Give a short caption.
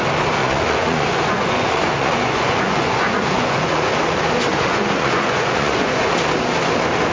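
Tram running along its track, heard from inside: steady rolling noise of steel wheels on rail with a low hum from the drive.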